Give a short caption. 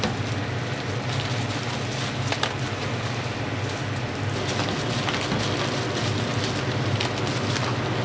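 Hotteok frying in oil on a flat griddle: a steady sizzle with scattered sharp clicks and taps, over a low steady hum.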